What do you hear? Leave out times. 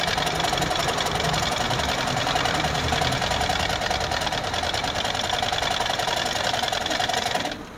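Butterfly black domestic sewing machine running fast, stitching a test seam through fabric after its hook was reset closer to the needle to cure skipped stitches.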